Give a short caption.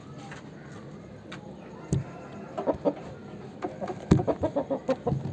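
Aseel rooster clucking.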